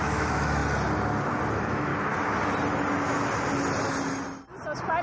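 Road traffic: a steady rush of tyre and engine noise with a vehicle's engine hum, cut off abruptly about four and a half seconds in.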